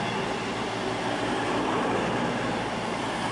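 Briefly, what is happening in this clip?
Class 390 Pendolino electric train passing along the platform, a steady rumble of wheels on rail.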